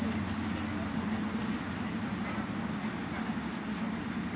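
City bus cruising through a road tunnel, heard from inside the cabin: a steady low engine drone mixed with tyre and road noise.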